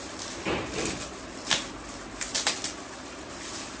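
Shiny foil and cellophane gift wrap being torn open and handled: a steady crinkling rustle broken by sharp crackles, the loudest about a second in and again near the two-second mark.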